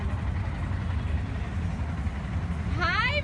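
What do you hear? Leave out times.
Steady low vehicle-engine rumble with street noise, as from an auto rickshaw or nearby traffic.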